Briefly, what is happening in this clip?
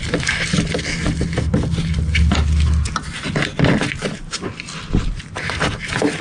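Hands working a speedometer cable through the firewall: irregular clicks, knocks and scraping of the cable housing, rubber grommet and plastic fittings.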